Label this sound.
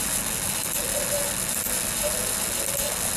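computer mouse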